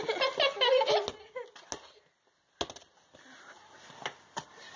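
Children's voices shouting and laughing for about the first second and a half, then a few sharp knocks through the rest; the sound cuts out completely for under a second around two seconds in.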